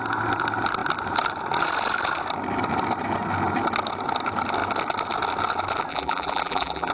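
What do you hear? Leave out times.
Steady rolling noise of a dog-drawn rig moving fast along a dirt track, wheels on the ground mixed with wind on the microphone.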